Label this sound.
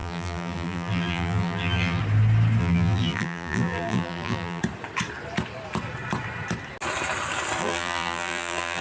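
frying pan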